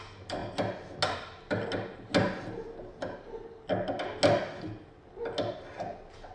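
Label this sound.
ratchet driver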